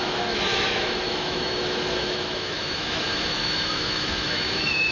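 Victorian Railways Y-class steam locomotive Y112 hissing steadily as steam escapes around its cylinders. A short falling tone sounds near the end.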